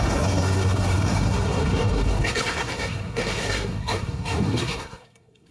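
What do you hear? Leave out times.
Loud heavy-vehicle rumble.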